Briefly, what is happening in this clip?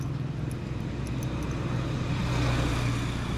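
Road traffic: a run of motor vehicles passing close by one after another, engines swelling and fading.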